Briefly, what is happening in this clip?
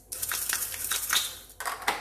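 A small bottle brush scrubbing the inside of a plastic baby-bottle cap in soapy water: rapid scratchy strokes with light clicks and knocks of plastic.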